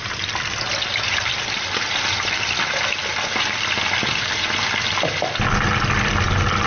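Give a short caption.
Chicken drumsticks frying in hot oil in a nonstick pan.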